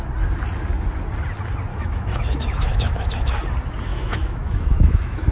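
Wind rumbling on a handheld phone microphone, with soft footsteps on grass and a couple of heavier thumps near the end as the pace picks up.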